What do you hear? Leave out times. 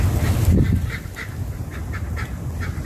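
Backyard poultry giving a run of short, repeated calls.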